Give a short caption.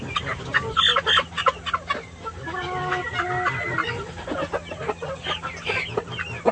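Chickens clucking while they eat live black soldier fly larvae: many short clucks throughout.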